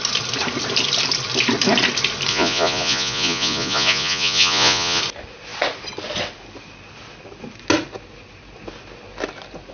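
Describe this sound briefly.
Kitchen tap running into a sink while green bell peppers are rubbed and rinsed under the stream, with small splashes and squeaks of hands on the wet skins.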